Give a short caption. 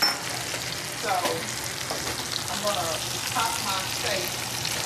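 Steak, mushrooms and onions sizzling in a cast-iron skillet on a burner that has been switched off but is still hot.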